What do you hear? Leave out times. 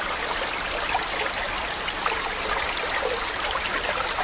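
Shallow stream running over pebbles: a steady babble of trickling water with many small splashes and gurgles.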